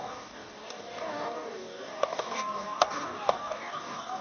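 Chicken sizzling in a large steel pot while a steel spoon scrapes ginger and green chilli paste off a plate into it. From about two seconds in, several sharp clinks of the spoon on the metal each leave a ringing tone.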